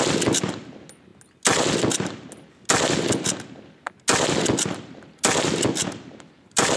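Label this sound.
rifle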